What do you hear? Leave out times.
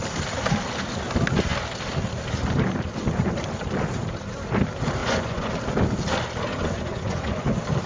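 Wind buffeting the microphone with a steady low rumble, over intermittent knocks and rustles of cardboard ammunition boxes and plywood crates being handled.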